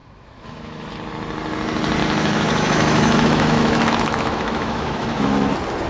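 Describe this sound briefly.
Farm tractor engine running steadily in the field.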